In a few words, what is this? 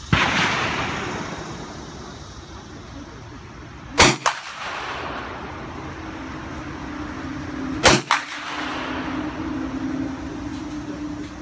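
rifle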